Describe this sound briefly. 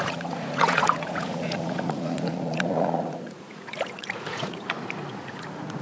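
A hooked rainbow trout thrashing and splashing at the surface as it is fought and scooped into a landing net, with uneven bursts of splashing and sharp slaps.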